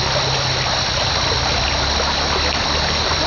中路坑溪, 桃米里 Puli Township - Stream and Birdsong
Early morning, Bird calls, Brook
Zoom H2n MS+XY